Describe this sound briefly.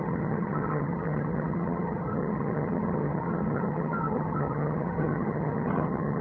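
Low, steady hum and hiss of an old, narrow-band recording of a quiet church room.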